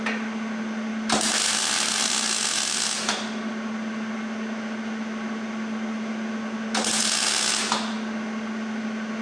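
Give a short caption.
A hand grinder cutting steel.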